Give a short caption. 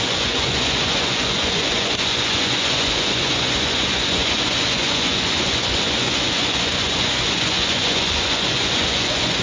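Waterfall pouring into a rock pool: a steady, unbroken rush of falling water that never changes in level.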